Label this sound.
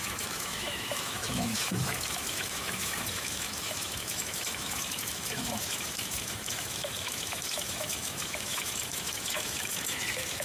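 water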